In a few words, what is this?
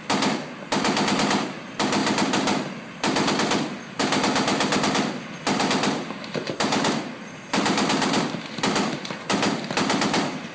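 machine gun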